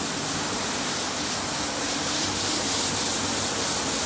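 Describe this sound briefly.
RWM78 automatic carpet washing machine running: a steady hiss of spraying water over a faint low motor hum.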